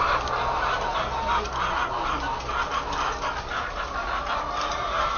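A flock of caged laying hens clucking, many birds at once in a dense, continuous chorus.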